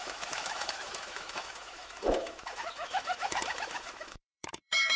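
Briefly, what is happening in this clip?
Many pigeons cooing and calling together in a dense, busy chatter.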